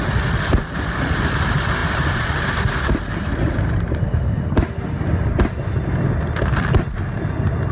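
Aerial fireworks shells bursting: about seven sharp bangs, irregularly spaced roughly a second apart, over a steady rushing background noise.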